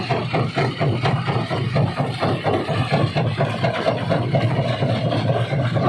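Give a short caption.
Rock crusher running: a steady low engine hum under a continuous, rapid clatter of stone being broken.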